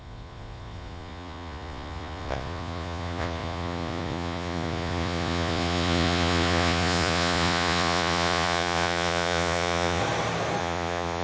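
Heisei Chikuho Railway diesel railcar passing through the station. It grows louder as it comes in and is loudest as it goes by. Two sharp clicks about two and a half and three and a half seconds in.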